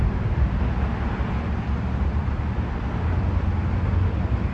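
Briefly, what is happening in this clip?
Rumble of an approaching J subway train on the elevated line, steady and slowly growing louder, with wind buffeting the microphone.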